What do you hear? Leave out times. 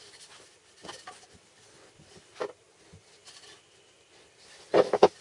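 Painted MDF parts handled on a wooden workbench.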